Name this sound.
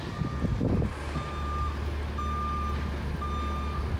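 garbage truck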